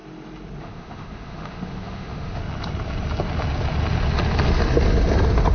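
Jeep Renegade with its 1.0-litre three-cylinder turbo petrol engine driving on a gravel road, engine and tyre noise growing steadily louder as it approaches and passes close by.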